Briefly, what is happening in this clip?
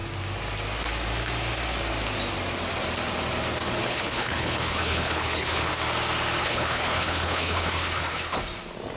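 Car running with a steady low engine hum and road noise, growing louder.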